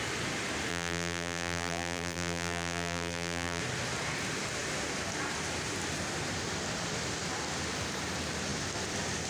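Heavy rain pouring steadily onto wet pavement, a dense even hiss that holds at one level throughout.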